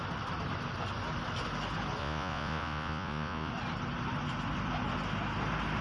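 KSRTC bus running along the road, a steady engine drone mixed with road noise.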